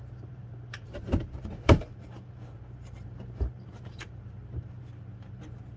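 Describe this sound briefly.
Irregular light metallic clicks and knocks as a hand works the lower bolt into the new serpentine belt tensioner's bottom mount.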